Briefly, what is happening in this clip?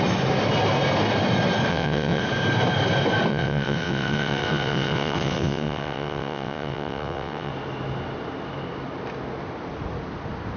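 SJ X55 (Bombardier Regina) electric train passing close by: it grows louder as it approaches, with wheel clicks over the rail joints and a high whine that slides slowly down in pitch.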